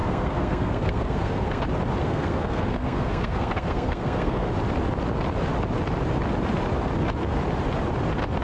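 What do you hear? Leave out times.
Steady wind and road noise of a car driving at expressway speed, a constant rush with no engine note or changes standing out.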